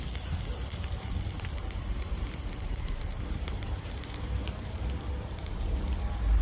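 Meat grilling over a charcoal fire: faint crackling and sizzling with scattered small pops. A low rumble swells near the end.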